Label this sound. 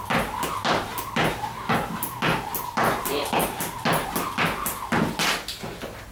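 skipping rope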